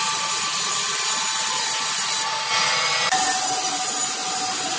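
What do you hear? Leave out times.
Horizontal band sawmill blade cutting lengthwise through a large log, a steady sawing noise.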